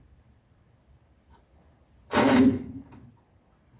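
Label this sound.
impact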